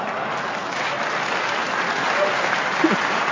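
Audience applauding, the clapping growing a little louder after about a second.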